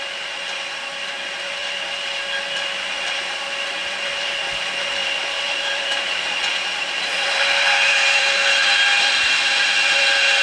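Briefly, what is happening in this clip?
Wandres linear-brush glass-cleaning machine running over a roller conveyor: a steady motor hum with a whine, growing louder.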